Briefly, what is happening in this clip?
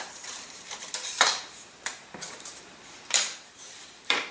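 Thin wooden wing parts being popped out of their kit sheet by hand: a string of short, sharp snaps and clicks at irregular intervals, with light clatter as pieces are handled and laid on the table.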